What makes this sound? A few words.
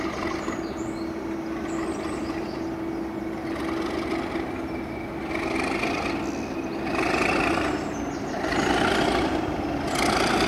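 diesel locomotive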